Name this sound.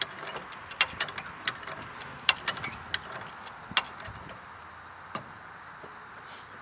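jack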